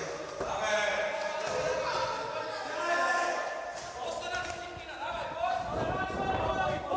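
Several voices shouting encouragement, echoing in a large hall. Heavy thumps come near the end.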